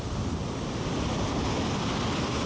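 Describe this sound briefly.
Ocean surf breaking and washing up the beach.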